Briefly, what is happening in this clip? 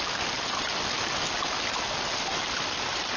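Heavy rain falling steadily on a camping tent roof: a constant even hiss with many individual drops ticking through it.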